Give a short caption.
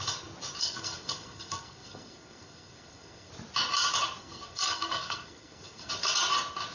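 Small metal-on-metal clicks and clinks in three bursts, the last one quieter, as methanol injection nozzles are screwed into the threaded bungs on a charge pipe and snugged down to a little more than finger tight.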